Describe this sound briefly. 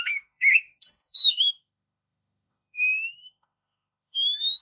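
Oriental magpie-robin singing: a run of short, clear whistled notes that each rise in pitch, repeated in phrases.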